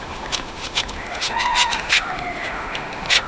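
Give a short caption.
Cats eating from an aluminium foil tray: a continuous run of faint clicks, chewing and lapping, with the tray ticking under their mouths.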